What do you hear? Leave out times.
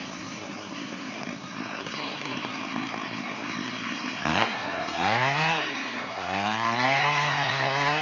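Stihl 382 two-stroke chainsaw ripping planks lengthwise, revving up and down in repeated surges.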